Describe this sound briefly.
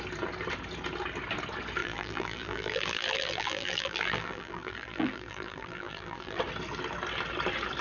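Water running and splashing in a plastic tub of muddy water: a steady watery noise.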